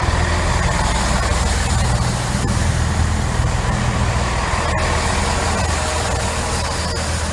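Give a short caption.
GWR Class 166 Networker Turbo diesel multiple unit running past along the platform, its underfloor diesel engines giving a steady rumble.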